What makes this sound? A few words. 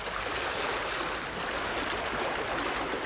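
waves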